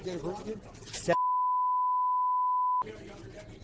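A steady one-tone censor bleep, lasting about a second and a half and starting just over a second in, with all other sound cut out beneath it: a span of the audio redacted. Indistinct voices come before it, and store background sound follows it.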